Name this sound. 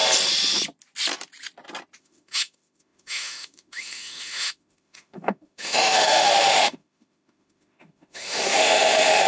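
cordless drill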